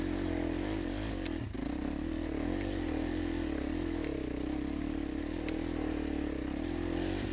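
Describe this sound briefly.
Enduro dirt bike engine running.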